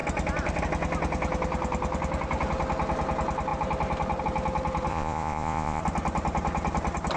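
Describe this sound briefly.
A fishing boat's engine idling: a steady, rapid, even chugging that never lets up.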